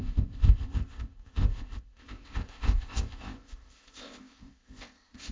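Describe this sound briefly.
A chisel scraping and paring MDF in quick short strokes, cutting a shallow recess in a door edge for a ball catch's faceplate.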